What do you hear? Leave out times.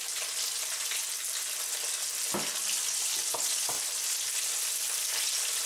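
Chicken strips coated in potato starch deep-frying in hot oil in a frying pan, a steady sizzle.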